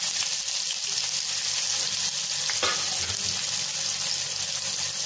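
Freshly added chopped onion and ginger sizzling in hot oil in a kadhai: a steady high hiss of frying, with one light knock about two and a half seconds in.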